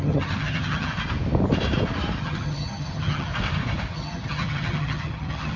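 A train rolling along the track: a steady rumble of wheels on rail with a few brief knocks.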